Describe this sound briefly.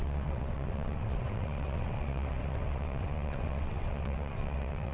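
Steady low rumble and hum inside a KTX high-speed train carriage running at speed, with a faint steady whine over it and a few small clicks and rattles.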